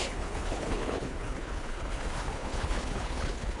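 Steady wind noise buffeting the microphone of a motorcycle riding at road speed, with a low rumble from the bike and road underneath.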